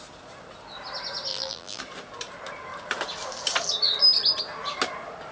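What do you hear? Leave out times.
Irregular sharp clicks and knocks of the dismantled Canon NP-3025 copier's plastic and metal casing being handled, while its control panel is pressed and a side panel is pulled off. Later on there are a few short, high, fluttering sounds.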